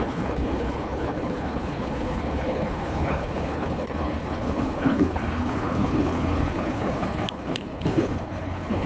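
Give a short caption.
Inside a Sotetsu 10000 series electric train under way: the Mitsubishi IGBT-VVVF inverter motor whine rises slowly in pitch as the train accelerates, over the steady rumble of wheels on rail.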